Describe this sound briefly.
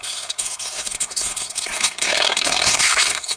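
Handling noise as studio furniture is moved about: scattered light clicks, taps and scrapes.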